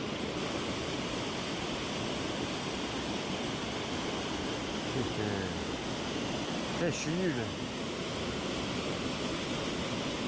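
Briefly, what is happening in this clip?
Steady rushing of a rocky mountain stream pouring over a small cascade.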